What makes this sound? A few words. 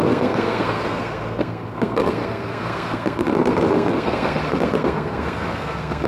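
fireworks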